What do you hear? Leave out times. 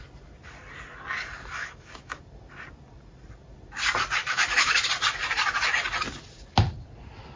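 Paper being handled and glued: a liquid glue bottle's nozzle scratching along the edge of a cardstock piece.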